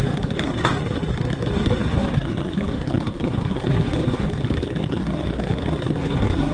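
A steady mechanical hum with a thin high whine over it, and a short light click about a second in.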